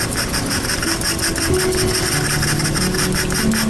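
Pencil scratching on paper in rapid short strokes, several a second, as fur is hatched in with quick repeated marks.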